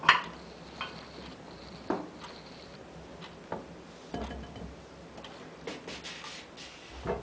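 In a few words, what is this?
ticking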